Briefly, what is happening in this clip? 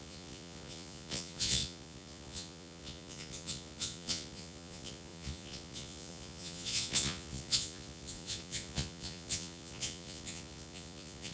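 Scattered small clicks and taps of carbon-fibre drone frame parts and small screws being handled, and a hex screwdriver turning a screw into a frame standoff.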